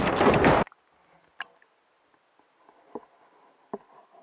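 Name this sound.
water splashing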